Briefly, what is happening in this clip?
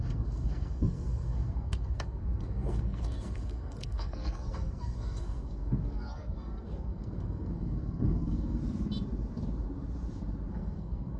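Steady low rumble of a car engine and road noise heard from inside the cabin while crawling in slow traffic, with indistinct voices and a few sharp clicks over it.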